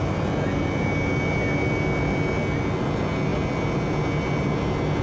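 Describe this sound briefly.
Steady cabin noise inside a jet airliner climbing after takeoff: engine drone and rushing air, with a low hum and a thin high whine held steady throughout.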